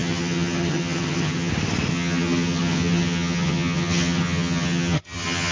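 Motorcycle engine running close by with a fast, even throb, over the steady hiss of heavy rain and vehicles splashing through floodwater. The sound cuts out for an instant near the end.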